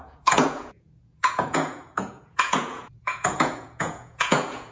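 Table tennis ball bouncing back and forth between a paddle, a wooden table top and an upright board wall: about a dozen quick, hollow pocks at an uneven pace, stopping shortly before the end.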